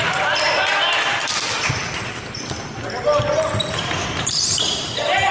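Basketball dribbling and bouncing on a hardwood gym floor, with repeated thuds, while players call out in the echoing hall.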